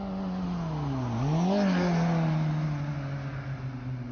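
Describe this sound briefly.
A car engine driving by: its note sinks.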